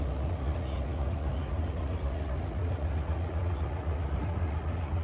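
Engine of a 1967 Scania Vabis LS 76 hot-rod truck idling steadily, a low, even pulse that holds constant with no revving.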